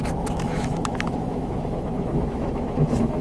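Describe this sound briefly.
Porsche 356C 1600 SC's air-cooled flat-four engine running as the car is driven, heard from inside the cabin along with road noise.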